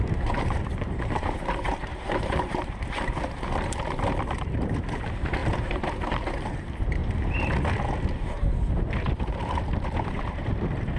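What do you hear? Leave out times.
GT Fury downhill mountain bike ridden fast down a dirt trail: wind rushing over the helmet camera's microphone and tyres rumbling, with the bike rattling and knocking over the bumps.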